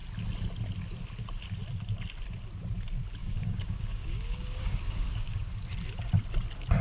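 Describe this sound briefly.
Kayak paddles dipping and water sloshing around an inflatable kayak, over a steady, uneven low rumble.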